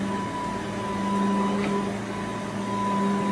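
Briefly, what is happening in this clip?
Tornado Roam upright vacuum cleaner running on carpet with a steady whine over a low hum.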